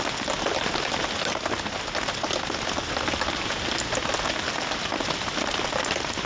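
Rain pattering steadily, many small drops ticking irregularly, with one sharper tap about one and a half seconds in.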